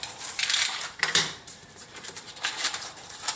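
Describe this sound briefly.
Hand sanding of a screwdriver's steel shaft held in a bench vise, an abrasive sanding block rubbed back and forth along the metal to smooth it after rust removal.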